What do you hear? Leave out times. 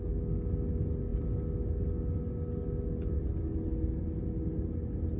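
Airliner engines at takeoff power, heard inside the cabin: a loud, steady rumble with a constant hum over it, through the takeoff roll and into the climb.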